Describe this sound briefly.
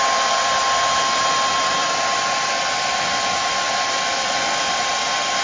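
Handheld hair dryer blowing steadily as she dries her hair and bangs, a constant rushing hiss with a thin steady whine.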